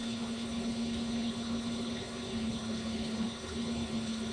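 Brown & Sharpe Micromaster 618 surface grinder running, with the grinding-wheel spindle and hydraulic system switched on, giving a steady hum with an even hiss. The hydraulics are being cycled to bleed air from the system after the machine has stood.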